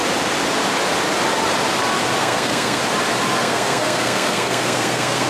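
Steady rush of water pouring over a four-foot man-made dam on an underground river.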